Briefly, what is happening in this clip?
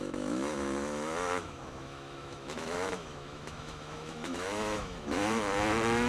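Honda CR500 two-stroke single-cylinder dirt bike engine on the move, its pitch rising and falling with the throttle in several surges of acceleration.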